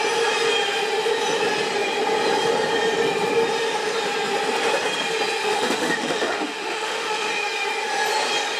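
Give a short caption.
Coal train's hopper cars rolling past with a steady, high wheel squeal over the rumble of the wheels.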